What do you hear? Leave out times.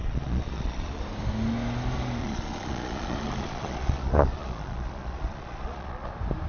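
Wind on the microphone and road rumble while moving along a street, a steady low roar with scattered sharp knocks and clicks.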